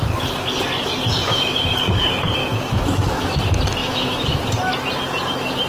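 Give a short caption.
Birds chirping over a steady low hum.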